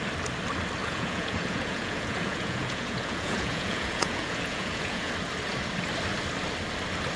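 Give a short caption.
Steady rush of river water flowing over rocks.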